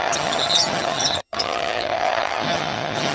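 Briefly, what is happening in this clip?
Arena crowd murmur with a basketball dribbled on a hardwood court and sneakers squeaking.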